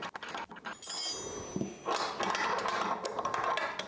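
Steel tools and a Motion Pro bearing installation tool clinking and clattering against a motorcycle's steering head as the tool is worked and taken out after pressing in a steering-head bearing. Scattered clicks, a ringing metallic clink about a second in, then denser clattering from about two seconds.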